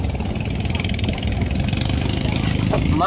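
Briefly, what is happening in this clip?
People speaking in short phrases, with pauses between them, over a steady low rumble.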